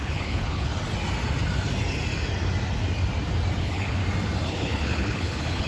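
Double-stack intermodal freight cars rolling past close by: a steady rumble of steel wheels on the rails.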